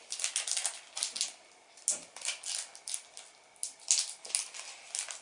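Small plastic wrapper crinkling and crackling in irregular bursts with short pauses, twisted and pulled at by hand as it resists tearing open.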